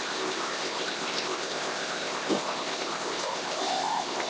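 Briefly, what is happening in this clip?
Creek water rushing steadily over a small rocky cascade.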